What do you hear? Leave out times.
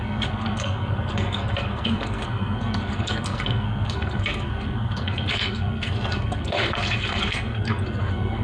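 Milk pouring from a carton into a plastic blender cup, trickling and dripping with small splashes.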